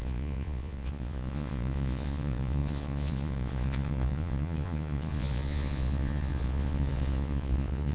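Inside a van's cab while it drives along a town street: steady engine and road rumble.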